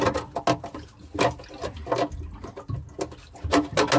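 Irregular plastic clicks and taps as a perforated plastic shower-sump filter screen is pressed and shifted by hand, being aligned so it clears the float switch. There is a quick cluster of sharper clicks near the end.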